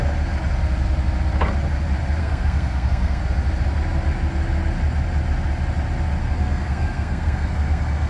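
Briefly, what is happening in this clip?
97 hp diesel engine of a Komatsu PC138USLC-11 hydraulic excavator running steadily with a low drone while the machine works its boom and bucket.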